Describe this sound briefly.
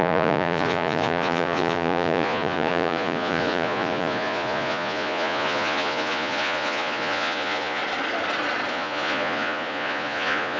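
Aircraft engines heard overhead: a steady rush of noise from a formation of KT-1B turboprop trainers flying past, with helicopters also in the air.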